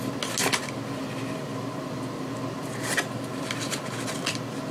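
Pokémon trading cards being slid off the front of a small hand-held stack and moved to the back, giving a few short card-on-card rustles and slaps: near the start, about three seconds in, and a sharp one about four and a half seconds in, over a faint steady hum.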